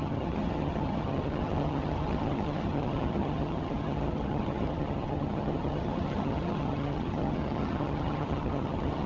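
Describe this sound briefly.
Steady road noise of a car driving at highway speed, heard from inside the cabin through a dashboard camera: tyre and engine noise as a constant low rumble.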